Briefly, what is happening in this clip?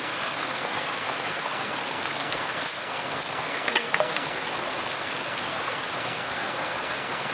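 Steady rain hiss.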